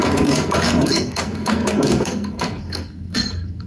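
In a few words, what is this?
sewing machine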